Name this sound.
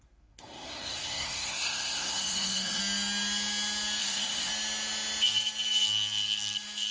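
rotary tool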